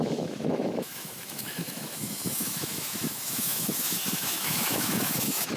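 Skis hissing as they slide over packed snow, with wind buffeting the microphone. The hiss comes up about a second in and drops away near the end.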